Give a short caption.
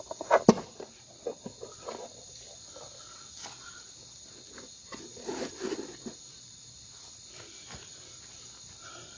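Crickets chirring steadily and high, with a run of sharp clicks, knocks and plastic handling noises as a thin foamed-polypropylene PATATTO MINI folding chair is flexed and folded into a stool.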